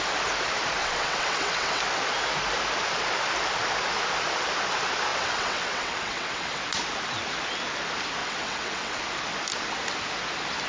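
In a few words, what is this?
twigs snapping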